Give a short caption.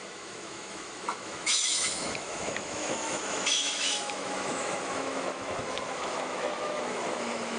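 Comeng electric multiple unit running into the platform: wheels rumble on the rails, with two brief high squeals early on, and the traction motor whine falls in pitch as the train brakes.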